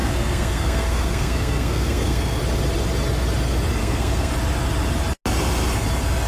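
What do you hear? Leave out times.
Loud, steady helicopter cabin noise.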